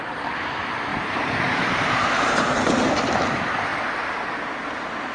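A car passing by on the street, its noise swelling to a peak about two and a half seconds in and then fading.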